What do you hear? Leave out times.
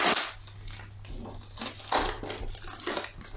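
Plastic shrink wrap on a cardboard box crinkling and tearing as it is peeled off by hand, in uneven bursts.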